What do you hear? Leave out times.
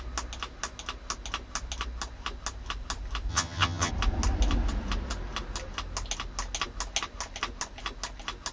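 Hand-operated brake bleed vacuum pump being squeezed over and over in a rapid, regular clicking rhythm, drawing a vacuum on a jar.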